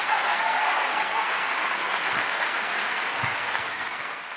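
Large audience applauding, a dense steady clapping that fades out near the end.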